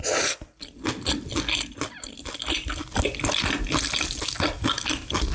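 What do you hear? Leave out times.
Close-miked crunching and chewing of a deep-fried breaded cheese pork cutlet (cheese tonkatsu), with many quick crisp crunches of the fried crust.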